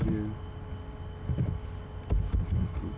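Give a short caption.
Computer keyboard typing: irregular runs of key strikes close to the microphone, each a sharp click with a dull knock, with a faint steady hum underneath.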